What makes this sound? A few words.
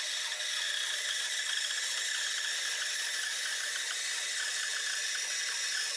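bandsaw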